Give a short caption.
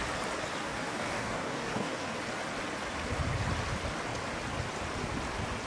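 Steady rush of water running through a shallow flooded field, with scattered small splashes and knocks.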